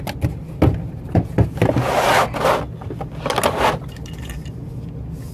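Thin clear plastic packaging tray crinkling and clicking as the plastic candles are handled and lifted out of it: a few sharp clicks and short stretches of crackling rustle.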